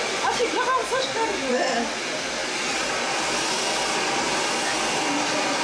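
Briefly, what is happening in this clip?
Hand-held hair dryer running steadily.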